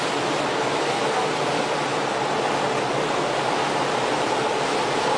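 Steady rushing of sea water churning along a moving ship's hull and around a swamped rescue boat dragged alongside, with a faint steady hum underneath.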